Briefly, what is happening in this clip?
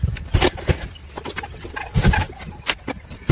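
Scattered clicks, taps and rustles of hands handling car-radio wiring and electrical tape at the dashboard.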